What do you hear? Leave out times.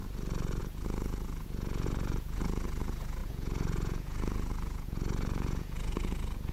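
A domestic cat purring close to the microphone, a low rumble that swells and fades in an even rhythm with each breath in and out.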